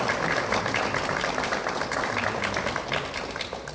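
Audience applause, many hands clapping together, starting to die away near the end.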